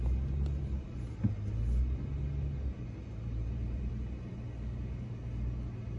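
The 2021 Ram 1500 TRX's supercharged 6.2-litre V8 running at low revs, a steady low rumble that swells and eases slightly. There is a single sharp knock about a second in.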